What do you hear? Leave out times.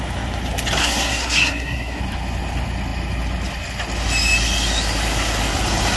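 A vehicle engine running steadily with a low hum.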